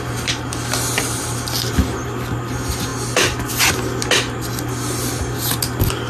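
Trading cards being handled in clear plastic sleeves: scattered light clicks and ticks, two sharper ones around the middle, over a faint steady low hum.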